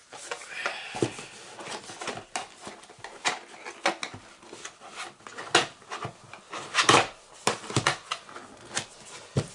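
Cardboard deck box being handled: paperboard sliding, scraping and tapping in scattered short knocks, a few louder taps in the second half.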